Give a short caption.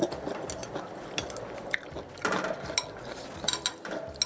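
Close-up eating sounds: sipping rice noodle soup from a spoon and chewing, with many quick small wet clicks and a few louder slurps. A metal spoon now and then knocks against the ceramic bowl.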